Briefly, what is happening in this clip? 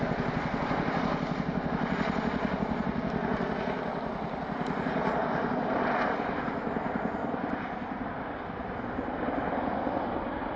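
Boeing CH-47 Chinook tandem-rotor helicopters passing low overhead, their rotors beating fast and steadily.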